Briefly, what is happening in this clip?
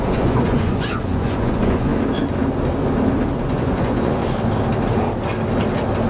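Small diesel shunting locomotive heard from inside its cab, running slowly along the line: a steady engine drone with occasional clicks of the wheels over the rail joints.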